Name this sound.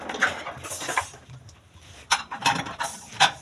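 clatter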